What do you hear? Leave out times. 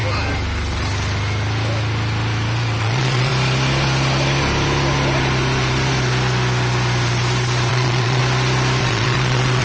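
Engine of an off-road vehicle running as it drives over rough ground.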